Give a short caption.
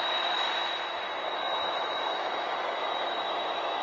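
Boeing 767-300ER's twin turbofan engines running at low taxi power.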